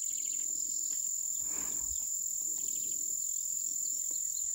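Insects trilling in one steady, unbroken high-pitched tone, faint in the background.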